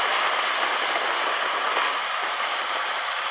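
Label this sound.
tractor engine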